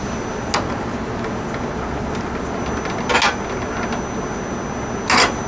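Small metal clicks and clinks from a screwdriver and the metal PCIe slot cover of a PC case as the back plate is taken off: a light click about half a second in, then two louder clattering clinks, one midway and one near the end.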